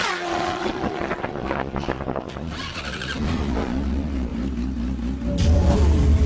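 A motor vehicle's engine, its pitched note dropping sharply at the start, then a deep rumble with a wavering tone that grows louder from about two and a half seconds in.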